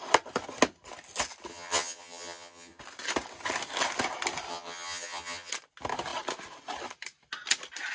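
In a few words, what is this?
packaging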